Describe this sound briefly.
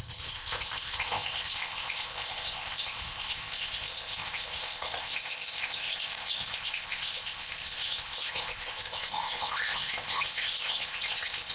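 Banana slices frying in hot oil as they drop off a steel slicer into the pan.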